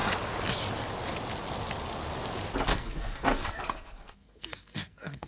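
Scuffling and footsteps of people struggling through snow over a steady rushing noise, with a sharp thump a little after two and a half seconds in. A few quieter knocks and steps follow.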